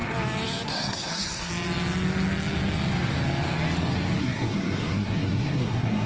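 A pack of enduro race cars' engines running together on a short oval track, a steady mass of engine noise; about half a second in, an engine's pitch rises and falls as cars pass close.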